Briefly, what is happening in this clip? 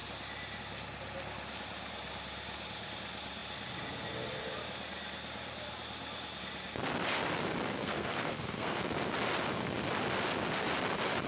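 Hand-held plasma cutting torch on steel plate.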